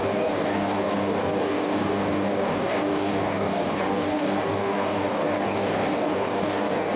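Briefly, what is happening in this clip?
Primus FX105 commercial washing machine running its final rinse, its drum tumbling a wet duvet over a steady motor hum.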